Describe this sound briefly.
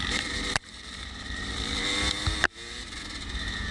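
Kawasaki KX250 dirt bike engine under the rider, revving up and easing off over and over as it climbs a hill track. The pitch rises and falls with the throttle.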